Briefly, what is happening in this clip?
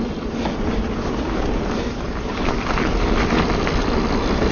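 Mountain bike ridden along a stony dirt trail: tyres crunching over stones and the bike rattling, with wind rumbling on the handlebar-mounted action camera's microphone.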